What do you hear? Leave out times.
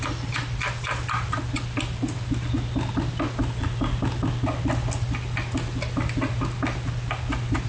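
Stir stick clicking and scraping against the sides of a small plastic cup as two-part resin is mixed.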